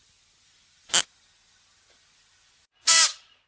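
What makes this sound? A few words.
klipspringer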